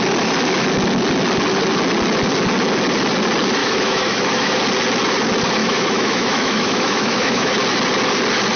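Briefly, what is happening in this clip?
Westland Sea King rescue helicopter hovering low overhead, its rotor and twin turbines making a loud, steady, dense noise.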